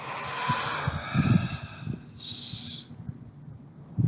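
A man exhaling hard through the mouth for about two seconds, then a second, shorter rush of air just before the three-second mark. He is emptying his lungs down to residual volume, as for an RV (empty-lung) freedive.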